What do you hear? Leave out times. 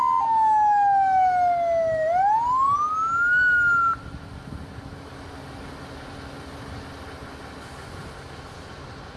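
Fire engine sirens wailing, the pitch sweeping slowly down and back up.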